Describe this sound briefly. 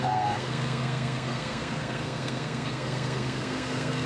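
Steady background hum and hiss.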